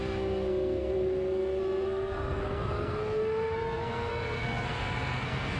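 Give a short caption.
Motorcycle engine running hard at high revs around a racetrack.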